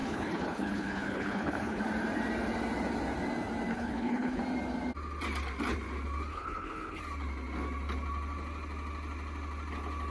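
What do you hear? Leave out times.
CNG automated side-loader garbage trucks working.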